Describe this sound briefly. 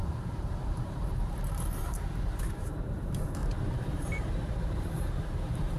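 Car cabin road noise: a steady low rumble of tyres on a wet highway at cruising speed, with a few faint ticks.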